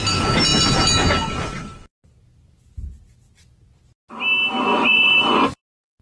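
Toby the tram engine's bell from Thomas & Friends ringing and dying away. After a short thump, a train whistle gives two short toots over a hiss, the whistle of the next engine, Theo.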